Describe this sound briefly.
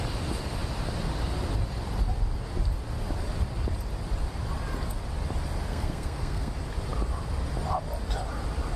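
Steady low outdoor rumble of distant road traffic and wind on the microphone.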